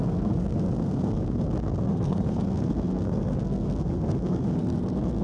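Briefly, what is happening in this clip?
Boeing 737-900ER's CFM56-7B turbofan engines heard from inside the cabin: a lower hum with faint steady tones.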